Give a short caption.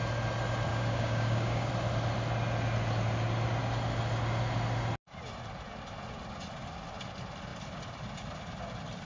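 New Holland combine harvester running steadily as it cuts rice: its diesel engine and threshing machinery make a continuous hum.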